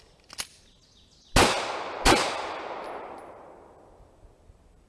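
Two handgun shots about 0.7 s apart, each ringing off into a long echo, after a couple of faint clicks in the first second.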